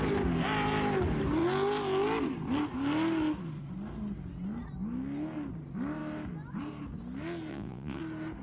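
Trophy truck engine revving hard as it passes close by, then fading as it pulls away, its revs rising and falling over and over, about one and a half times a second.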